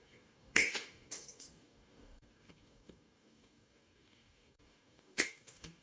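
Combination pliers snapping and cracking a steel welding rod: two clusters of sharp clicks, about half a second in and again near the end.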